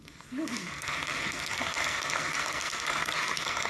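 Audience applauding in welcome, the clapping starting about half a second in and going on steadily.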